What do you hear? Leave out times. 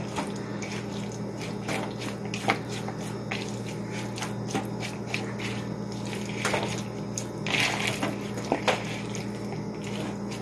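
Irregular wet squishing and smacking of a hand mixing seasoned raw chicken pieces and chopped vegetables in a bowl, over a steady low hum.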